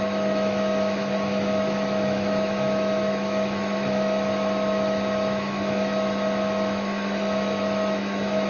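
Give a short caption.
Warco mini lathe running under load, turning aluminium bar: a steady motor and gear whine with the hiss of the tool cutting.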